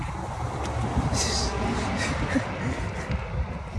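Wind buffeting the microphone, a steady rumbling rush with a brief brighter hiss about one and a half seconds in.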